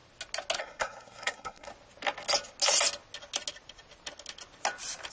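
Cordless screwdriver loosening the screws on a bench sander's metal disc guard: irregular light clicks and small metallic rattles, with a few brief louder bursts.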